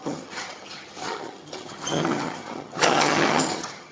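Plastic grille of a 2004 Chevy Colorado rubbing and scraping against the truck's front end as it is worked loose from its retaining clips. There are a few separate scrapes, the loudest starting about three seconds in.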